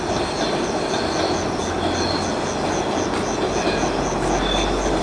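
Passenger train coaches rolling slowly away over the rails, a steady rumble of wheels on track. Over it runs a fast, even, high-pitched pulsing at about four a second.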